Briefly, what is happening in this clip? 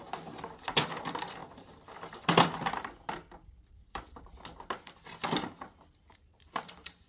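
Handling noise: irregular knocks and clinks with rustling and scraping between them, as of pipe parts and tools being moved about.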